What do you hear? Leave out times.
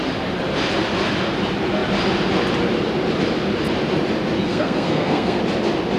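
Kawasaki R110A subway car running between stations, heard from inside the car: a steady rumble of wheels on rail with repeated clicks over the rail joints.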